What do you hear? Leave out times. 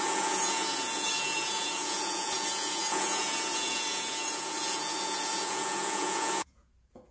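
Sliding-table panel saw running and cutting through a wooden board: a loud steady saw noise with one constant tone.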